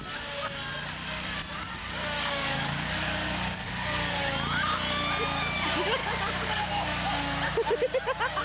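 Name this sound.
lawnmower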